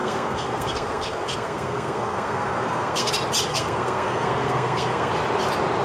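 A few short, high bird chirps in small clusters over a steady outdoor background hiss.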